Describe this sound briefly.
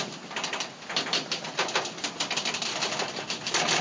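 Birds chirping: a dense, rapid, irregular clicking chatter.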